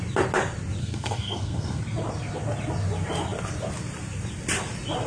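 A stick knocking against a small bowl as fibreglass resin is stirred: a quick run of sharp taps, about four a second, that stops about half a second in.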